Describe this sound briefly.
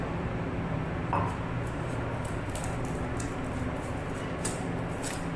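Steel spoon clinking and scraping against a small stainless steel bowl while stirring milk into milk powder to make a thick paste. Faint, sharp clinks come irregularly, about eight or nine of them.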